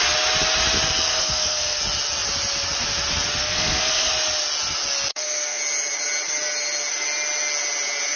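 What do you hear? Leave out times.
Angle grinder with a thin cut-off wheel cutting through the steel of an old circular saw blade: a harsh grinding hiss over a steady, slightly wavering motor whine.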